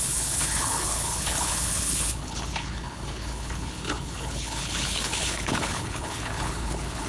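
Paint spray gun hissing as it sprays, cutting off abruptly about two seconds in, followed by a few faint knocks. A steady low hum runs underneath.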